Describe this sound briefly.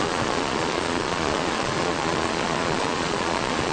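Rushing whitewater of a forest creek, a loud steady roar of water over rocks.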